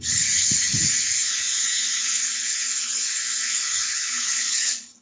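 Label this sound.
tattoo machine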